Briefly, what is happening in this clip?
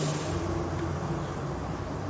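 Fire truck engine running in street traffic, a steady low drone.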